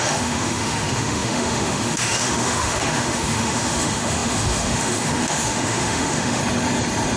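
Metal slotted spatula stirring soaked rice through boiling liquid in an aluminium pot, with a few sharp clicks as it knocks the pot, over a steady rushing noise from the boil and the gas burner beneath it.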